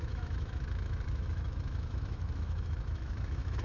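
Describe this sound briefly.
Can-Am Outlander 1000 ATV's V-twin engine running steadily while riding, a deep drone over rushing noise.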